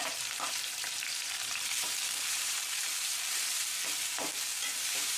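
Chopped onion, garlic and green chilli sizzling in hot oil in a metal kadai. A metal ladle stirs them, scraping and knocking against the pan a few times.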